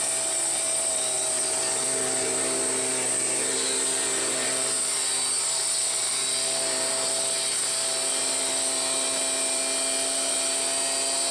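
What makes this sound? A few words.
leaf blower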